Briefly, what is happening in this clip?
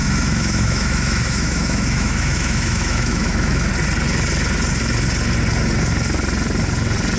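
Westland Lynx AH7 helicopter's twin Rolls-Royce Gem turboshafts and main rotor running loud and steady, with a high turbine whine, as it lifts off from the grass and hovers low.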